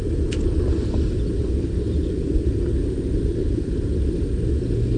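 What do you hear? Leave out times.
Small boat's engine running steadily as the boat backs up, a low rumble.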